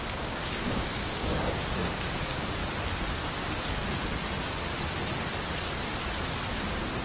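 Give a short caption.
Steady rain falling, an even hiss of water on surfaces without breaks.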